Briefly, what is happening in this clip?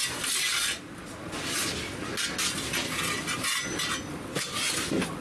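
Metal oven peel scraping along the stone floor of a wood-fired oven and clattering on a stone counter as baked breads are slid out, with many separate clicks and knocks and stretches of scraping hiss.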